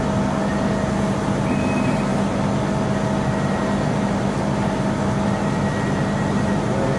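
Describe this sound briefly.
Dual-head fabric laser cutting machine running: a steady mechanical hum with a constant low drone, and short high-pitched whines now and then.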